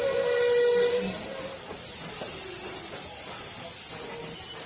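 Norfolk & Western No. 475, a 4-8-0 steam locomotive: a held tone fades out about a second in. About two seconds in, a loud hiss of escaping steam starts suddenly and keeps going.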